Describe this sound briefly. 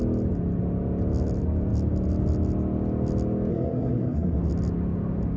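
Ford Mustang GT 5.0 V8 exhaust on the move, recorded at the tailpipe.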